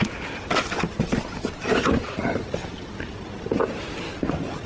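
Handling noise of a small cardboard firework box being turned over in the hand: irregular rustles, taps and clicks, with the sharpest knock about two seconds in and a few more taps near the end.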